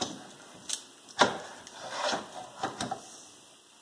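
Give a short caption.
Wooden base and wheels of a plush giraffe rocking toy knocking and rubbing as it is shifted by hand: a series of light knocks and scrapes.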